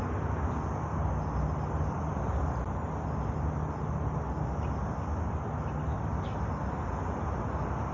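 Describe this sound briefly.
Insects chirring steadily in a thin high-pitched band, over a constant low hum and hiss.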